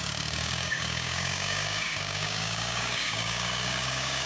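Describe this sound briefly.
Diesel tractor engines of a Ford 3600 and a Sonalika running hard under full load as they pull against each other in a tug-of-war. The engine note is steady and loud, and its pitch wavers briefly a few times.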